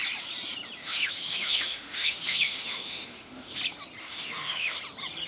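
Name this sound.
bird flock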